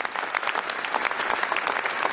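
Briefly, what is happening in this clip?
Audience applauding.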